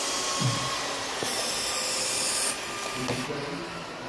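Radio-controlled model construction machines at work: a whirring of small motors and a rubbing, rustling sound of loose granules, with a sharp click about three seconds in.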